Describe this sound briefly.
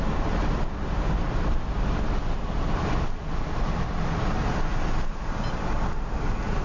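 Road and engine noise heard from inside a car cruising on a highway: a steady low rumble.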